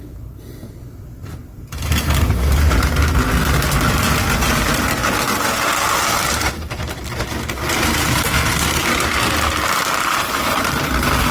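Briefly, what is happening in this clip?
Playart HO-scale Santa Fe F7 diesel model locomotive running on its track, its small motor and gears giving a steady mechanical whir and rattle.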